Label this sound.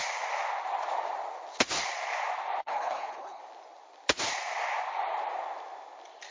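pistol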